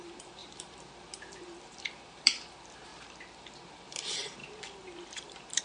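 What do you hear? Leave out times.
Eating sounds: mouth chewing and squishing, with scattered sharp clinks of a metal spoon and fork against a ceramic plate.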